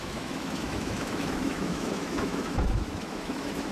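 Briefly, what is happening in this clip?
Heavy rain falling steadily.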